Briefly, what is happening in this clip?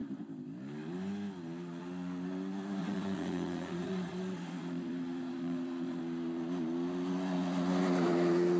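Engine of a 100cc Quadzilla quad bike running as it is ridden across grass, holding a steady pitch.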